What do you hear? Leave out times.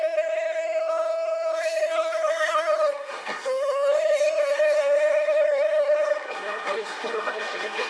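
Steam locomotive whistle blowing three long blasts on one steady note.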